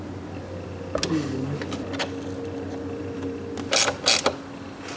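Plastic instrument-cluster parts being handled: a short creak a little over a second in, then a few clicks, the last one sharp and loud near the end, over a steady low hum.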